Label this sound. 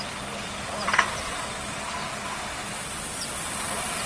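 insects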